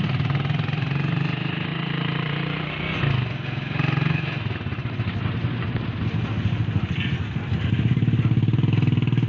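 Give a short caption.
Motorcycle engine of a tricycle running under way, heard from inside its sidecar, its note swelling and easing with the throttle.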